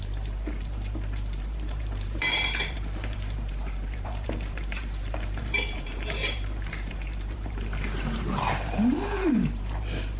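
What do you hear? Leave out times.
A metal utensil clinking and scraping in a stainless steel sauté pan of creamy pasta as pasta is lifted out.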